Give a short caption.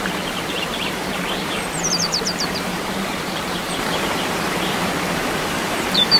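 Nature soundscape: a steady rush of flowing water with scattered bird chirps and short trilled calls throughout.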